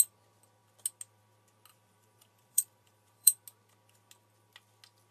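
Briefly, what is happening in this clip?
Metal spoon clinking and tapping against a small dish while stirring a dry spice mix.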